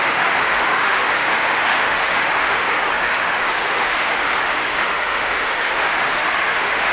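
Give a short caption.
Concert-hall audience applauding steadily, a dense even clapping.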